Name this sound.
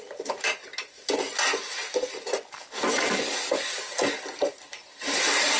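drawer rummaging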